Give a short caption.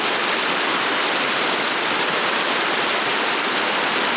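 The river Steyr's shallow, clear water flowing over a bed of pebbles and stones: a steady, even stream sound, more hiss than rumble, that does not change.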